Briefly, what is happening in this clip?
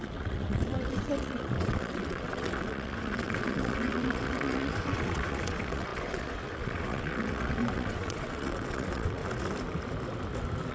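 SpeedSavage S11 electric scooter riding over a paving-stone street: steady rolling noise and rattle of the tyres and frame over the stones.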